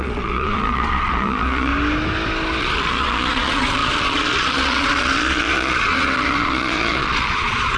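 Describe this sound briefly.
BMW E36 drift car's engine revving up and down repeatedly as it drifts, heard from on board, with its tyres squealing almost without a break.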